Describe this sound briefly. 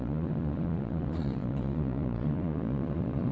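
Steady cabin noise inside a Boeing 737-8 MAX airliner: an even low rumble of engines and rushing air with a faint hum, and a few faint ticks.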